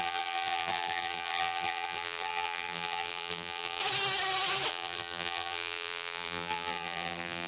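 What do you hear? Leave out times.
Small handheld rotary tool fitted with a sandpaper flap wheel, sanding the recesses of a wood carving.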